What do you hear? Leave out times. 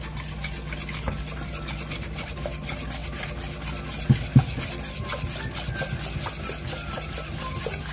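Wire balloon whisk beating a liquid egg-yolk and milk mixture in a stainless steel bowl: quick, even strokes with the wires swishing through the liquid and ticking against the metal.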